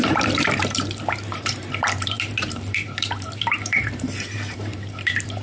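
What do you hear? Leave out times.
Milk being poured into a pot.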